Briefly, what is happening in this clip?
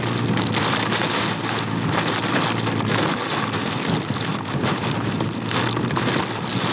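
Heavy thunderstorm rain, with hail in it, pelting a rider on a Can-Am Ryker three-wheeler while under way: a loud, dense hiss crowded with sharp hits, over a steady low hum underneath.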